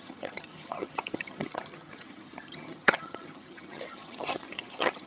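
Close-miked eating of soft chocolate lava mousse cake: wet, sticky mouth sounds and lip smacks as spoonfuls are taken off a metal spoon, with scattered short clicks and one sharper click about halfway through.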